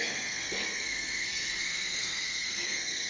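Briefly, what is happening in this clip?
Footsteps crunching on loose gravel under a steady high hiss.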